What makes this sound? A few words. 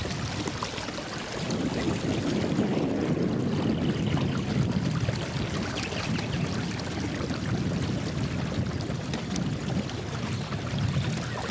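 water lapping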